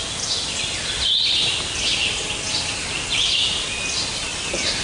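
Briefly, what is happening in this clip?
Birds calling over a faint outdoor hiss.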